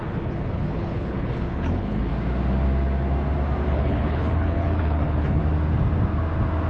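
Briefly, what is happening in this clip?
A car driving along a road: steady tyre and road noise with the engine running underneath.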